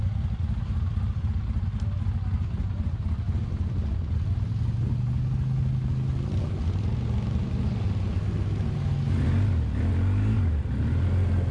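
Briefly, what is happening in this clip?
Polaris Sportsman Highlifter ATV engine running as the quad is ridden, its pitch rising and falling several times with the throttle.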